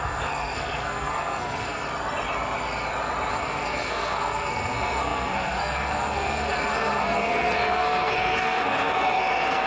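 G scale model freight train rolling past on the track, its wheels making a steady clattering hum. A steady high tone grows louder over the last few seconds as the cars go by.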